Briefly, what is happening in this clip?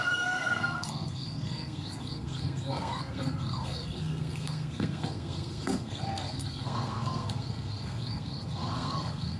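Chickens calling.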